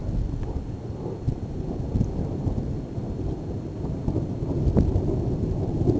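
Thunder rolling on in a long, low rumble, swelling again about four and a half seconds in.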